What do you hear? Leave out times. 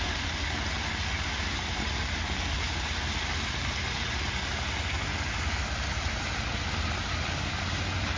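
Water pouring in a steady sheet from a backyard waterfall spillway and splashing into a shallow stone-edged basin, a constant rushing hiss with a low rumble underneath.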